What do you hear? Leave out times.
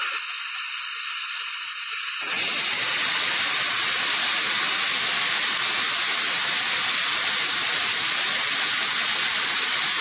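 H2O2/plastic hybrid rocket engine (1,200 N class) hot-firing on a test stand.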